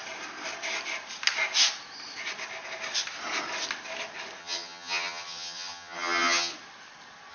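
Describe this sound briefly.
Pencil scratching faintly on textured drawing paper in short, irregular strokes as a signature and date are written.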